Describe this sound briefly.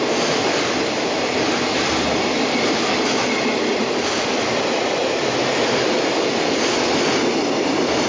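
JR Freight container train passing close by at speed: a steady loud rush of steel wheels on rails with repeated clacks over rail joints.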